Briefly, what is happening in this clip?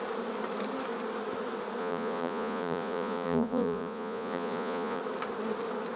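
Honeybees buzzing steadily around an opened nucleus box as its frames are lifted out, a constant hum.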